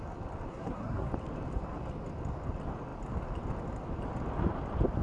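Wind buffeting the microphone as an electric mountain bike rides along at speed: a steady low rush, with tyre rumble on the asphalt underneath.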